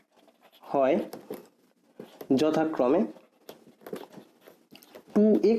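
A man's voice speaking in short phrases, with faint scratching and tapping of a marker on a whiteboard in the pauses between.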